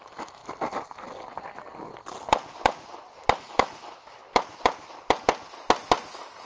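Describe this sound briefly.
Semi-automatic pistol fired in quick pairs, a dozen or so shots.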